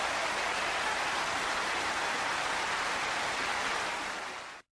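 Large concert audience applauding, a dense, steady clapping that fades slightly and then cuts off abruptly near the end.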